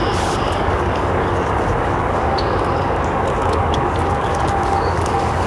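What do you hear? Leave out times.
Raccoons foraging through sunflower seeds on the ground, with faint scattered clicks of scuffling and seed crunching over a steady outdoor background hiss.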